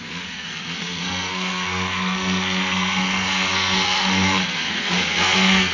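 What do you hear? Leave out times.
Small two-stroke engine of a mini cross pocket bike being ridden.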